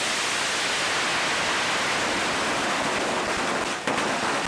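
A long string of firecrackers going off, the bangs so dense that they merge into one continuous crackling hiss. About four seconds in it dips briefly, and a few separate sharp cracks stand out.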